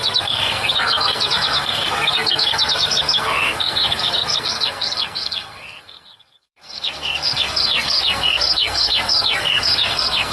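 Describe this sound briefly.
Birds chirping: rapid runs of high, quick falling chirps repeating over and over, with fainter lower chirp runs at times.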